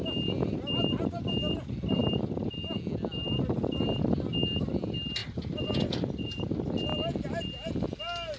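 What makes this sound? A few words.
vehicle beeper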